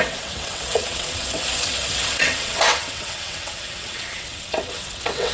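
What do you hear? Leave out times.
Minced pork and greens sizzling in an enamel frying pan while a wooden spatula stirs them.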